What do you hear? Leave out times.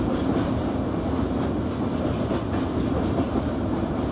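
A train running past on the station tracks, a dense steady rumble with wheels clicking over the rails.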